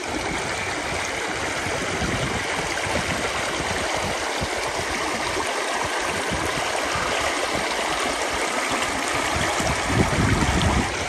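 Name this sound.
creek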